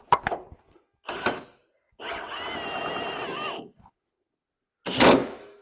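Cordless impact tool running steadily for just under two seconds, with a whine, as it snugs down a cab body-mount bolt. Before it come a few short clicks and a clatter of handling, and near the end a single sharp clank is the loudest sound.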